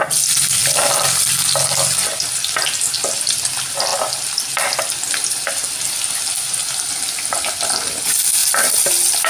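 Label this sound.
frying food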